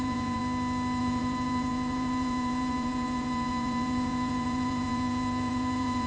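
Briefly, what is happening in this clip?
A steady electrical hum with a few fainter overtones, unchanging and with nothing else on it: the blank soundtrack of a silent newsreel transfer.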